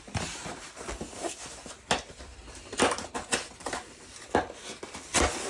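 A diamond painting kit box being handled and opened by hand: soft rustling with about four sharp taps and knocks, spaced about a second apart in the second half.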